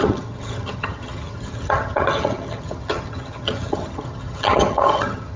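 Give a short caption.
Wooden parts of a shop-built box joint jig being handled: scattered light knocks, taps and rubbing of wood on wood.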